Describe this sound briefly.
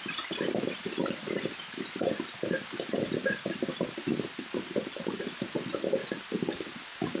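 Water splashing and gurgling in a constant, irregular patter.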